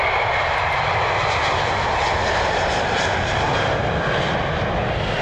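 Twin-engine jet airliner's turbofan engines at take-off power as the plane lifts off: a steady rush of noise with a faint high whine.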